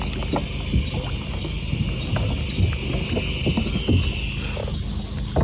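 Water sloshing with small splashes as a large largemouth bass is held in the shallows and released, with a louder low thump near the end. Behind it runs a steady high chirring of pond wildlife, which fades about four and a half seconds in.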